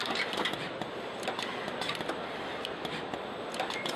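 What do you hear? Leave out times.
Pneumatic grippers and slides of an O-ring assembly machine cycling, giving quick, irregular clacks and clicks over a steady background of voices and hall noise.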